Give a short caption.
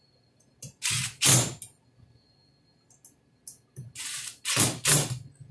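Cordless drill running screws into an Espar diesel heater's aluminium housing.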